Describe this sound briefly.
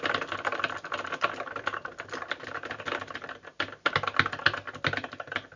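Fast, hard typing on a cheap mechanical keyboard with Cherry-style switches: a dense clatter of key clicks.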